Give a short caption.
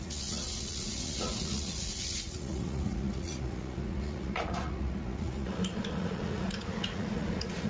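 Kitchen cooking sounds over a steady low hum.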